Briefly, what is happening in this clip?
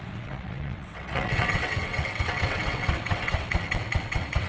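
Diesel engines of demolition excavators running.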